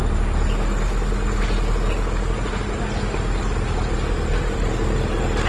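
A motor vehicle engine idling steadily nearby, a low even hum. A single sharp click sounds near the end.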